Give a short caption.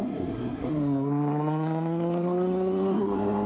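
Exhaust note of a Nissan 370Z's 3.7-litre V6, heard right at the tailpipe with Invidia test pipes in place of the catalytic converters, so the exhaust is catless. The car accelerates through the gears several times: the pitch climbs through each gear and drops suddenly at each shift.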